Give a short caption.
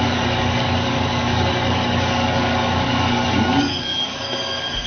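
Meat bandsaw running with a steady motor hum and a high blade whine as lamb rack is fed through the blade.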